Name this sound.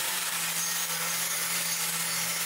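orbital sander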